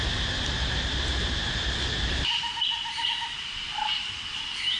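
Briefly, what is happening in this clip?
Several small forest birds calling.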